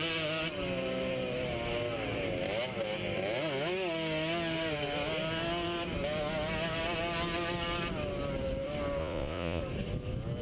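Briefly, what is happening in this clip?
Vintage 100cc two-stroke motocross bike engine heard from on board, revving hard, its pitch climbing and dropping again and again as the throttle is opened and closed and the gears are shifted.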